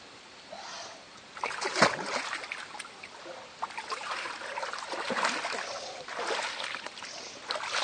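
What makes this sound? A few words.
water splashing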